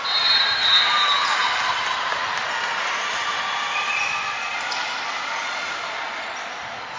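Steady indoor din with faint background voices and occasional knocks, a little louder about half a second in.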